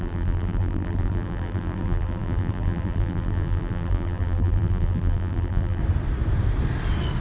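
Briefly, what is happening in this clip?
Wind buffeting a microphone on a moving vehicle: a loud, steady low rumble.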